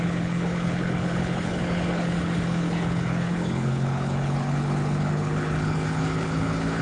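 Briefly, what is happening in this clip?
Kawasaki Versys 650's parallel-twin engine running under way at a steady cruise.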